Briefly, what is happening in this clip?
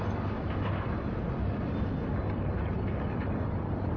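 Street traffic with a heavy engine running close by.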